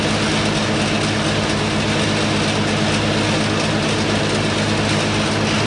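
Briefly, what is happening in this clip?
Steady mechanical drone: a loud even rumble and hiss with a low, constant multi-pitched hum.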